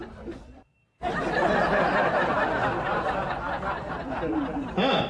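Indistinct chatter with chuckling, broken by a sudden dead gap about half a second in, with a short louder burst near the end before it drops away.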